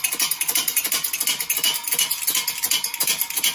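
Shop press running down on a U-joint cross to push its cap out of an axle shaft yoke, with rapid, even mechanical clicking at about three clicks a second over a faint steady whine.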